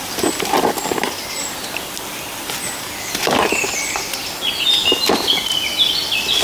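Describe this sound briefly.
Chicken of the woods bracket fungus being cut and broken off an oak trunk: scattered sharp cracks and snaps.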